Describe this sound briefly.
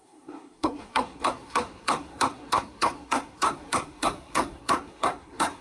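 Hammer driving nails into wooden boards.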